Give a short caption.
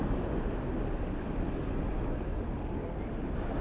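Steady rushing noise of wind buffeting the camera's microphone, mixed with the wash of ocean surf.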